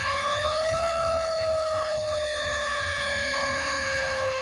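Fire truck siren, rising in pitch for about a second and then slowly falling, over a low rumble.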